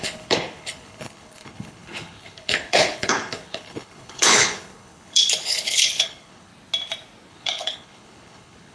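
Metal spoon tapping and scraping against a ceramic bowl as it crushes crumbly hard-boiled egg yolk, with one sharper clink about halfway through. Then lighter clinks of a small spoon scooping sugar from a ceramic pot.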